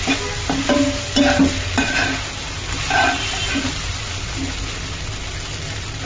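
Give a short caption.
Instant noodles with egg being stir-fried in a pan: steady sizzling under repeated scrapes and clacks of a metal spatula against the pan, with a few short lulls in the stirring.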